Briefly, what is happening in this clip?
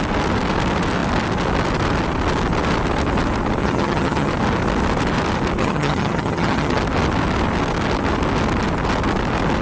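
Steady, loud wind noise buffeting the microphone of a moving motorcycle, mixed with the running engine and road noise at riding speed.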